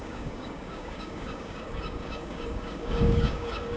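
Riding an electric bike on wet tarmac: wind buffeting the action camera's microphone over tyre noise, with a faint steady whine, and a loud low gust of wind noise about three seconds in.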